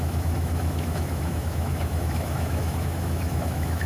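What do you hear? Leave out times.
Gold powder and sanding sealer being stirred in a metal paint can with a flat wooden stick, over a steady low machine hum.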